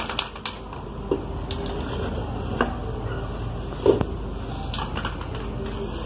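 Scattered light clicks and knocks from a picture frame being propped on a cut plastic bottle and adjusted by hand, the loudest knock about three and a half seconds in. Near the end an aerosol spray can starts hissing again.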